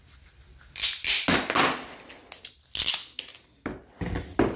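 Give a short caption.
Handheld PEX stainless-steel ring crimp tool in cutting mode, its jaws biting through a stainless steel clamp ring on a PEX joint.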